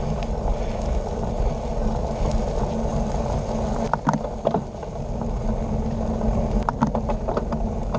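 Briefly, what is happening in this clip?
Steady wind and road noise on a bicycle's handlebar-mounted action camera as the bike rolls along at speed.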